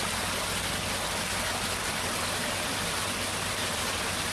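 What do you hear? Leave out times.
Heavy rain falling steadily on flooded ground: a dense, even hiss that stays at the same level throughout.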